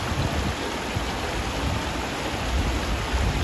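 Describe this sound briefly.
Shallow rocky stream running over stones, a steady rush of water.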